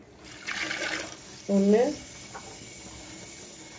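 Water being poured into an empty clay pot, a splashing hiss that starts about half a second in and carries on more steadily as the pot fills.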